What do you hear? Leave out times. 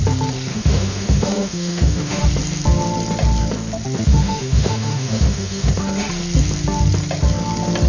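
Lamb shanks searing in hot olive oil in a large pot, a steady sizzle of frying, with metal tongs now and then turning the meat.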